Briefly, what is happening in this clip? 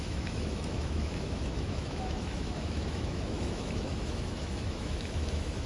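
Fire hose spraying a jet of water into burning woodland: a steady hiss of spray, with a few faint crackles.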